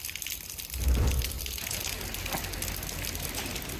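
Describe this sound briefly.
Rain pattering close to the microphone, a dense crackle of drops.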